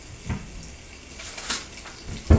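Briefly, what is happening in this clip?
A saucepan knocked and slid about on an electric hotplate: a few sharp knocks.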